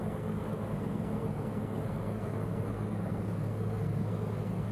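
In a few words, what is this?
machinery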